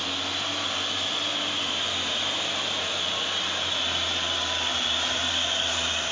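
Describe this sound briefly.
Diesel engine of a loaded Mitsubishi Fuso truck pulling steadily up a steep dirt incline, growing gradually louder as the truck draws near.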